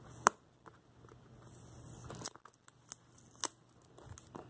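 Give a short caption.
Cardboard earbud box being opened by hand: fingernails pick at the flap in scattered small clicks.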